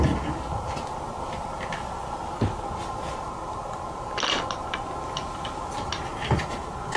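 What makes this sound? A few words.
marble run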